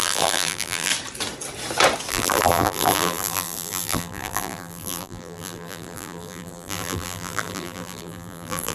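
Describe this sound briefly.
Plastic takeout containers and lids being handled.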